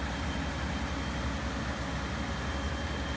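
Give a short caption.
Diesel engine of a track-maintenance machine running steadily, a heavy low hum.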